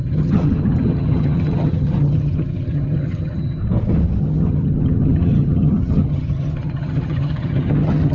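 Roller coaster train running along its track, heard from on board: a loud, steady low rumble of wheels on the rails, with wind buffeting the microphone.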